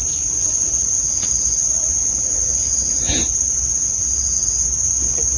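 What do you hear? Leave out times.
Steady, high-pitched insect chorus that holds at one level throughout, with a couple of faint short ticks.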